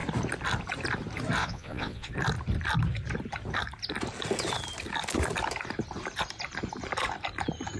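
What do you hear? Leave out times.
A pig eating leafy greens soaked in liquid from a metal bowl.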